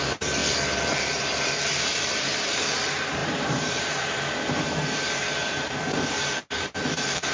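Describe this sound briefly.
Clipper vacuum running: an electric pet clipper with a number 10 blade and comb attachment, its hose sucking up the clipped hair as it trims a long-haired Persian cat's coat. A steady rushing hiss with a faint steady whine, broken by a few brief dropouts.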